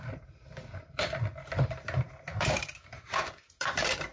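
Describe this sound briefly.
Small hand-cranked die-cutting machine rolling a stack of cutting plates and a metal die through its rollers.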